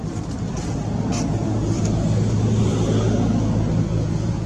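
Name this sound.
traffic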